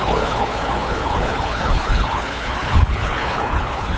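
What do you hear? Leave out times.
Emergency vehicle siren yelping, its pitch sweeping quickly up and down over and over, over a heavy low rumble of wind and road noise from a moving vehicle.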